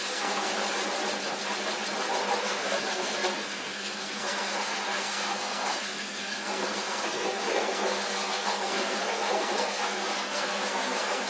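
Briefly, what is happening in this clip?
High-pressure washer jet spraying water onto a car's wheels and underbody: a steady hiss of spray, with a steady low hum underneath.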